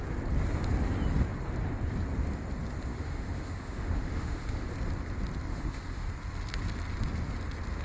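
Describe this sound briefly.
Steady wind noise buffeting the microphone, with tyre rumble from a bicycle riding along a muddy gravel-and-asphalt bike path.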